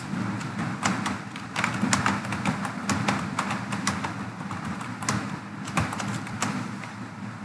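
Typing on a computer keyboard: a fast, uneven run of key clicks over a steady low background hum.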